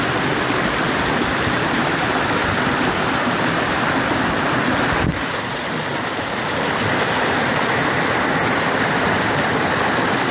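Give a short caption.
Small stream splashing over stones in a steady rush of water.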